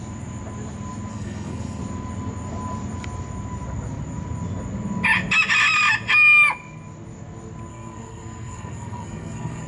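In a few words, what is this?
rooster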